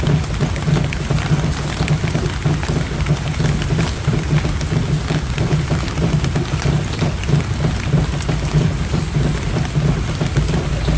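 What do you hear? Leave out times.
Steady rain falling on wet gravel, with a few sharper single drop hits, over a steady low rumble.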